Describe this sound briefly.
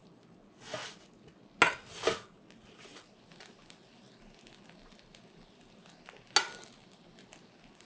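A plastic rice paddle stirring and scraping cooked rice in a rice cooker's inner pot: a few brief scrapes against the pot.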